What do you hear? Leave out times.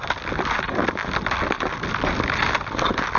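Thin, clear lake ice crackling under load: a dense, continuous run of sharp clicks and snaps that swells and eases without stopping.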